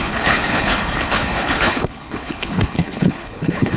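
Metal shopping cart rolling and rattling over a hard store floor, a steady clatter that stops abruptly about two seconds in. A few scattered knocks and clicks follow.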